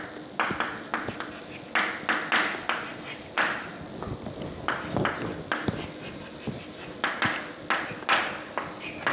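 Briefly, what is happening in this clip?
Chalk tapping and scratching on a blackboard as words and equations are written.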